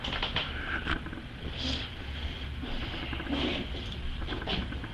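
Scattered light clicks and taps of a hand wrench and tools being worked on a motorcycle's swing-arm pivot pin, a few irregular clicks at a time with a quieter stretch in the middle.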